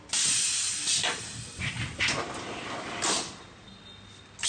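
Automatic glass-cutting machine letting out compressed air: a sudden loud hiss about a third of a second in that tapers off, with short sharp air bursts about once a second, and another loud hiss starting near the end.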